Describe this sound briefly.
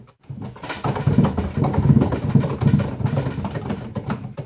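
Large plywood cat exercise wheel spinning fast under a running cat: a loud low rumble of the wheel with rapid knocking of paws on the running surface.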